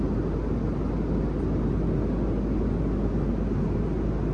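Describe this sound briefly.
Steady cabin noise of an Airbus A330 airliner in flight: a constant low rush of engine and airflow noise.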